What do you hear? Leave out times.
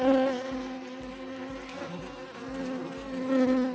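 Honeybees buzzing close to the microphone as they crowd onto a protein patty on the hive's top bars: a steady hum with a slightly wavering pitch.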